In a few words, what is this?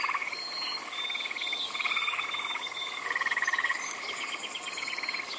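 frog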